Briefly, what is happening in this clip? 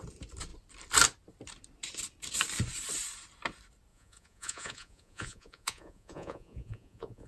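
Crinkled tea-stained paper rustling and sliding under the hands as a clear acrylic stamp block is set down and pressed onto it, with scattered light taps and clicks from the block.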